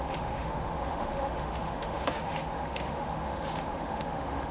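Hand pruning shears cutting a plum branch: one sharp snip about one and a half seconds in, with lighter clicks and twig rustles around it, over a steady background hum.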